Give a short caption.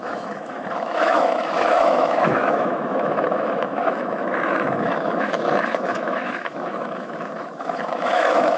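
Skateboard wheels rolling over coarse asphalt, a continuous gritty rumble.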